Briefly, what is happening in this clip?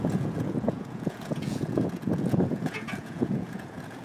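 Riding a bicycle: wind buffeting the microphone, with irregular rattling knocks from the bike and the handheld camera over the bumps.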